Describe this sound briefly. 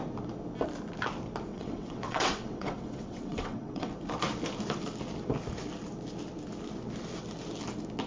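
Clear plastic shrink-wrap on a cardboard box being cut and peeled off, giving scattered sharp crinkles and crackles of the cellophane.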